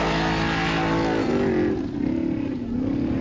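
Formula Offroad buggy's engine at high revs as it claws up a steep gravel hillclimb. It holds a steady high note for about two seconds, then the pitch wavers up and down as the revs rise and fall.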